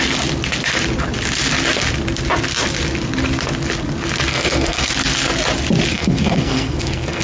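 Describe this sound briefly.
Bubble wrap and plastic packaging crinkling in bursts as hands unwrap a small package.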